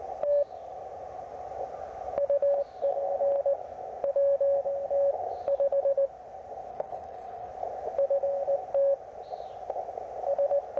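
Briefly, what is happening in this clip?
Morse code from a Hendricks PFR-3A QRP transceiver: a single mid-pitched tone keyed on and off in dots and dashes over a narrow band of receiver hiss, the audio of a low-power CW contact.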